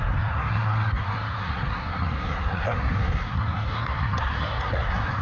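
Steady low rumble and hiss of wind on the microphone, with a few faint distant voices.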